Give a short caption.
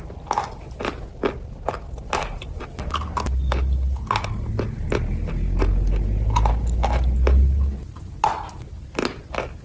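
Close-miked chewing of a hard brown chalk-like block.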